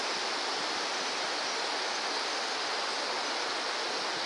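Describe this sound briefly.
Shallow river rushing over a stony bed in small rapids, a steady, unbroken rush of water.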